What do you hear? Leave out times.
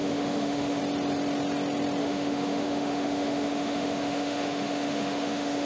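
Pressure washer running steadily: a constant motor-and-pump hum under the hiss of the water jet as soapy foam is rinsed out of a rug.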